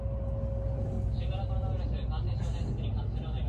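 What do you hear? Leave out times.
Cabin noise inside a moving Kintetsu 22600 series electric train: a steady low running rumble.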